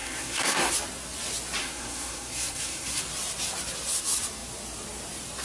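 Paintbrush loaded with oil paint stroking across a canvas: a few short brush strokes, the loudest about half a second in, over a faint steady low hum.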